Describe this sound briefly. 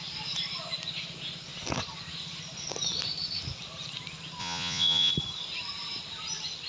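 Small birds chirping and twittering throughout, with a few sharp clicks from hands handling a small electric water pump.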